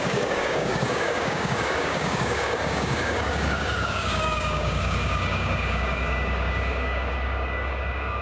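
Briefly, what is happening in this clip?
A GO Transit bilevel passenger train passes close by at speed, with a rhythmic clatter of wheels over the rails.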